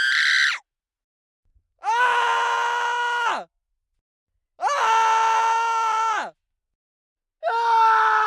VOXScrm female and male screams dry tk MKH8060
A female and two different male people yelling in an anechoic chamber.
Microphone: Sennheiser MKH 8060
Recorder: Zaxcom Maxx
fear, horror, pain, scared, scream, shriek, yell